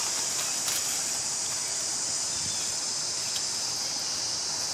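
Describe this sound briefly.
Steady high-pitched insect chorus, with a few faint clicks and rustles now and then.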